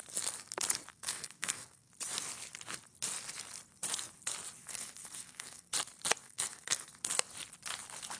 Sound effects > Human sounds and actions
sinking some cereal in the milk with a wood spoon